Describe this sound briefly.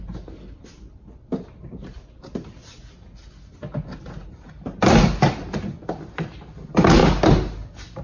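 Plastic trim clips of a Toyota Highlander's liftgate interior panel popping loose as the panel is pulled off by hand: several sharp snaps and clunks at irregular spacing, with a few softer knocks between.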